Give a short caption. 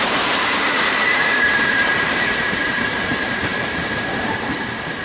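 A train running past.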